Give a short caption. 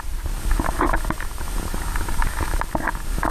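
Muffled underwater sound picked up through a submerged camera: a steady low rumble of water moving around the camera.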